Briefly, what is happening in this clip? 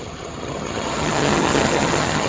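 Small waves breaking and washing up onto a sandy shore.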